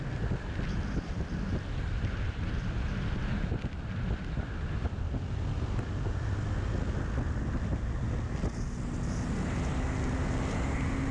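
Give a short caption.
KTM Duke 390's single-cylinder engine running at road speed under heavy wind rush on the microphone.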